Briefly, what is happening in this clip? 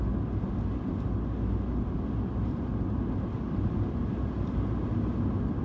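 A car driving at road speed: a steady rumble of tyre and engine noise.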